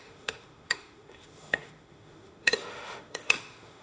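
Metal spoon stirring oats in a ceramic bowl: about six sharp, ringing clinks at irregular intervals as the spoon knocks the bowl's sides, with a short scrape against the bowl about three seconds in.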